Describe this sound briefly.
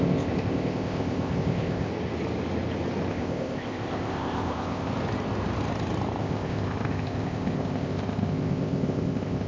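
City street traffic: a steady wash of cars and other vehicles on a busy road.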